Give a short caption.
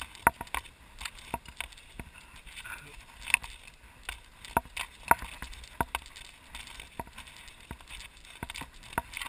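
Mountain bike rattling over a bumpy sandy track, with frequent irregular clicks and knocks from the chain and frame over a low rumble.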